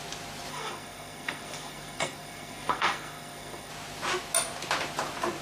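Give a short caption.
Light, irregular clicks and taps from a hand working the bleed nipple and clear bleed tube on a motorcycle's front brake caliper while the brake is bled.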